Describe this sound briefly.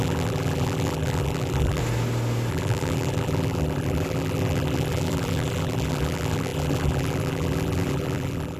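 Bus engine running steadily at road speed, heard from inside the cab as a deep, even hum, under a steady hiss of rain and tyres on the wet road.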